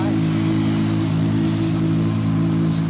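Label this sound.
vehicle engine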